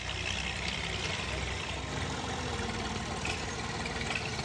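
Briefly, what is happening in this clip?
Tractor diesel engine running steadily.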